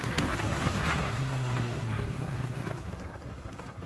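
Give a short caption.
Vehicle engines running.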